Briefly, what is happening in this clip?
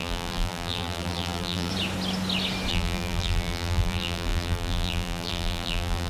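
Syrian woodpecker chicks begging from the nest hole as the parent feeds them.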